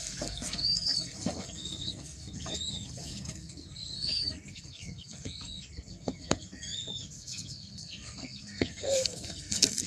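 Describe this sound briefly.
Caged birds in an aviary: many short, high chirps repeat throughout, with wings fluttering and rustling now and then.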